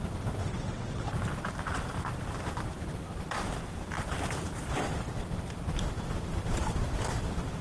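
Scattered sharp snaps and rustles of banana leaves being pulled and broken off by hand, the loudest about three and a half seconds in.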